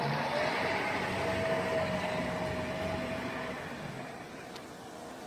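Large outboard motors on a center-console boat running as it passes close and pulls away, with a steady whine from about a half to three and a half seconds in; the sound fades as the boat moves off.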